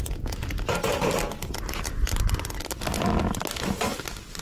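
Wood fire crackling and popping in a portable camp stove, a run of irregular sharp crackles.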